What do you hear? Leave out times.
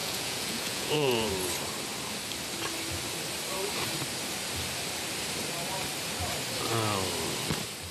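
A steady rushing hiss.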